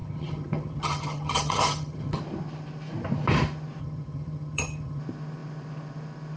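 Kitchen clatter of a metal spoon knocking and scraping against dishes: a few clinks and knocks, the loudest about three and a half seconds in and a short ringing one near five seconds. A steady low hum runs underneath.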